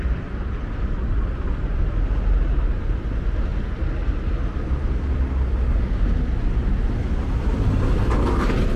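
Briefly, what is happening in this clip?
Street traffic on a city boulevard: a steady low rumble of passing cars, with a few vehicles going by closer and louder.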